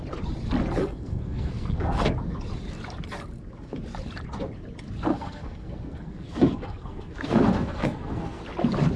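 Wind on the microphone and water slapping against the hull of a small aluminium boat, with scattered short knocks.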